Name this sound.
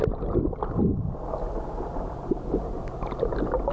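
water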